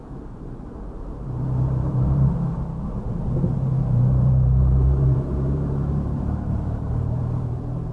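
A low engine rumble with a steady low hum, swelling about a second in and loudest around the middle, then easing slightly.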